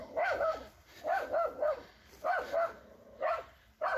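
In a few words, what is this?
dog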